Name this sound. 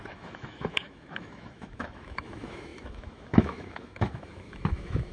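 footsteps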